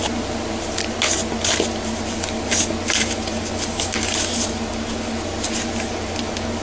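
A deck of tarot cards being shuffled by hand: a run of short card clicks and rustles in the first half, fading out after about four and a half seconds, over a faint steady low hum.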